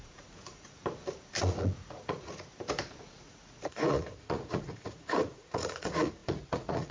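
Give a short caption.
Blue corrugated plastic electrical conduit (Smurf tube) being fed up through a hole in the ceiling framing. It scrapes and rattles against the wood in irregular bursts, with knocks.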